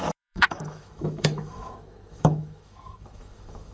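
Light handling noise as knitted pieces and yarn are moved about on a table: soft rustling with three sharp clicks or knocks about a second apart. A brief dropout to silence comes just after the start.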